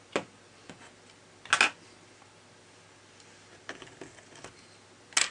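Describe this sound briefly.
A handful of separate light clicks and taps of plastic opening cards and a plastic pry tool against a smartphone's frame and glass back cover as the cover is worked loose.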